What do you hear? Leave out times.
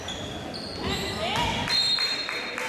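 A basketball bouncing on a gym's hardwood floor during play, with short knocks throughout, mixed with voices echoing in the large gym.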